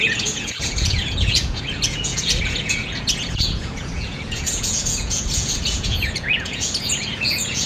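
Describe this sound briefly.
A flock of budgerigars chirping without pause, many short high calls overlapping.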